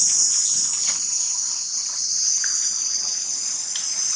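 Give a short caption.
Steady high-pitched insect chorus that swells and eases, with scattered snaps and rustles from dry leaf litter, a few of them sharp.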